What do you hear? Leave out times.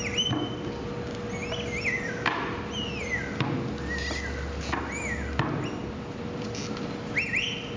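Bird-like chirping and whistled calls: many short notes gliding up and down, repeated throughout, over a steady hum, with a few sharp knocks.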